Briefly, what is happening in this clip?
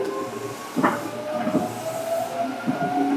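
Seibu 2000 series electric train accelerating: its traction motor whine climbs steadily in pitch. Irregular knocks from the wheels running over rail joints come through it.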